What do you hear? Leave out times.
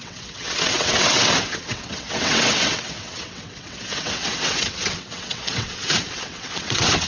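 Clear plastic bag crinkling and rustling in irregular bursts as a coiled vacuum hose is pulled and worked out of it.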